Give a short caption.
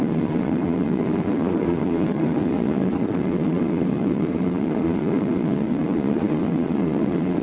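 Cabin noise of a Boeing 737-800 with its CFM56-7B engines at takeoff thrust: a steady, loud low rumble through the takeoff run and into the initial climb.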